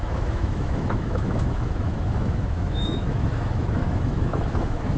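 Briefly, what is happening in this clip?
Motorcycle engine running steadily under way, a continuous low drone with a few brief knocks from the road.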